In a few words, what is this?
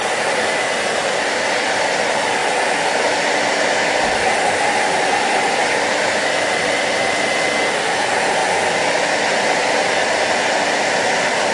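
hair dryer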